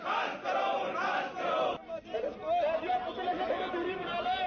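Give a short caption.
A crowd of men chanting the slogan "zindabad" over and over in unison.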